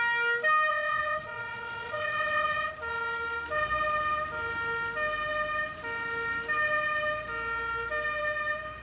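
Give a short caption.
German fire engines' two-tone sirens (Martinshorn) alternating between a high and a low pitch, over diesel truck engine noise.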